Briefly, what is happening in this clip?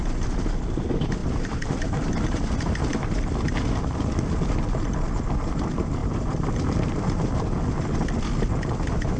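Dirt bike engine running steadily while riding along a rocky gravel trail, with wind buffeting the microphone.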